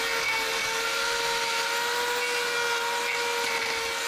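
Electric grinder with a hoof-trimming disc running steadily with an even whine as it grinds down a cow's hoof.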